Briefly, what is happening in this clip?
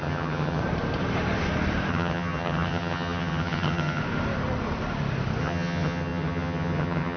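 City street traffic: cars and motor scooters passing close by one after another over a steady hum.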